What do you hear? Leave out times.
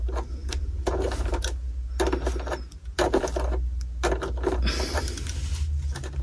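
Irregular small clicks and rattles of a 5.5 mm socket working the propeller nut loose on a bait boat's motor shaft, over a low steady hum.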